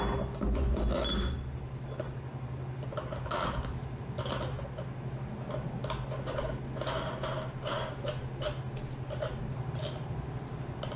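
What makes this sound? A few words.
bearing puller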